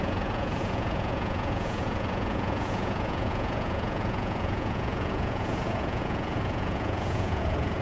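Engines of parked minibuses (Hong Kong public light buses) idling steadily.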